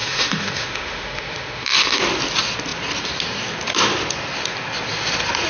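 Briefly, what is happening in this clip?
Packing tape on a cardboard parcel being cut and peeled: scattered scrapes and small rips.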